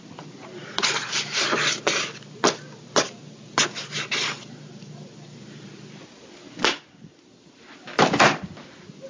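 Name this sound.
handling noise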